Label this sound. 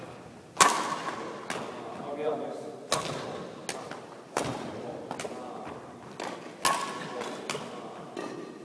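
badminton racket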